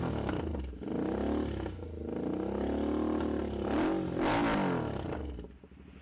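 Royal Enfield Continental GT 650 parallel-twin engine, breathing through aftermarket TEC headers, being revved repeatedly and loud. Its pitch rises and falls several times before dropping away near the end.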